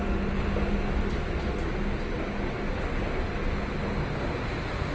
Wende Station, Taipei City - Walking into the MRT station
Walking into the MRT station, Aircraft flying through, traffic sound
Taipei City, Taiwan, 4 May 2014